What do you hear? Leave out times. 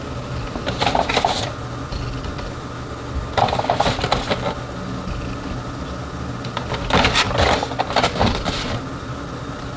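Hands handling a cardboard light-stick box on a wooden table: scattered knocks, taps and scrapes as it is turned over and set down, over a steady low hum.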